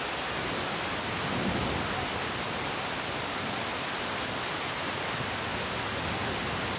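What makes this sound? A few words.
rain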